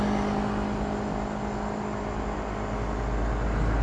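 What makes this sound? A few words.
vehicle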